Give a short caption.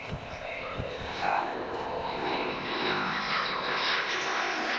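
F-4 Phantom jet making a low pass.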